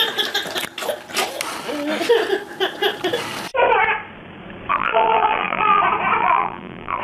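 Babies laughing hard in repeated bursts of belly laughter, with a sudden cut about four seconds in to a different baby's laughter that sounds duller.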